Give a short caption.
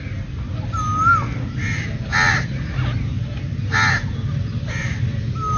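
Grey francolins calling.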